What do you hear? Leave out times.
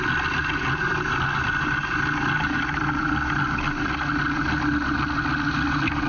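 Underwater sound through a camera housing.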